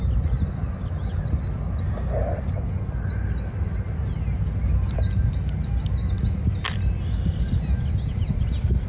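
A small songbird chirping in quick, repeated high notes over a steady low rumble, with a sharp click about six and a half seconds in.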